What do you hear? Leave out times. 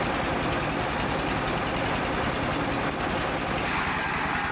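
Diesel engine running steadily under load, driving a rice milling machine as paddy is hulled and milled rice pours out.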